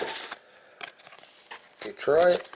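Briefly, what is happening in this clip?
A foil trading-card pack being torn open and crinkled.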